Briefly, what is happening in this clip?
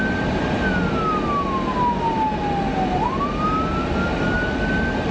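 Fire department response vehicle's siren in a slow wail: the pitch climbs quickly.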